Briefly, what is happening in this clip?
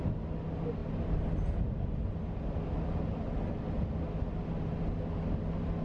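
Cabin sound of a 2022 New Flyer Xcelsior XE40 battery-electric city bus with a Siemens ELFA2 drive, riding along: steady road and tyre rumble with a few steady tones from the electric drive running through it.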